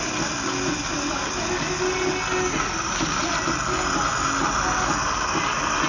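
Dental saliva ejector hissing steadily as it sucks air and saliva in the patient's mouth, getting louder about two and a half seconds in.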